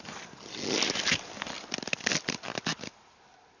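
Footsteps crunching in dry, bitterly cold snow, with crackly rustling, stopping about three seconds in.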